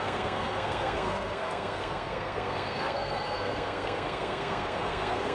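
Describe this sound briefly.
City street traffic noise from cars on a busy road.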